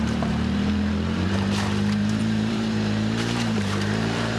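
An off-road vehicle's engine running steadily while driving a dirt trail, its pitch dipping and rising slightly about three and a half seconds in. A few sharp knocks sound over it.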